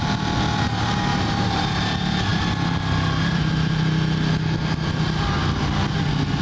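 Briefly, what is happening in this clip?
Ducati 1299 Panigale S's V-twin engine running at steady, moderate revs under light throttle, its pitch gliding gently up and down with no hard revving.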